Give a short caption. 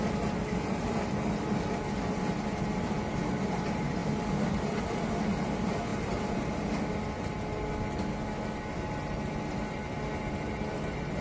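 Mobile apple press running steadily, its mill and pulley-driven machinery giving a continuous mechanical hum with a few held tones.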